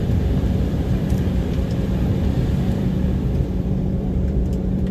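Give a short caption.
Cabin noise of an Embraer 190 airliner taxiing after landing.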